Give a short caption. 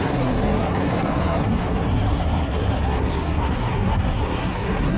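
Wind buffeting the microphone over open water.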